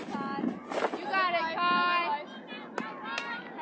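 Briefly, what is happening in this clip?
High-pitched young voices shouting and chanting encouragement to a softball batter, coming and going in short bursts, with several sharp knocks in between.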